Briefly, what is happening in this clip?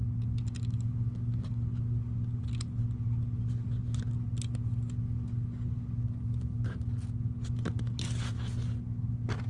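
Lego car model and drawing paper handled by hand.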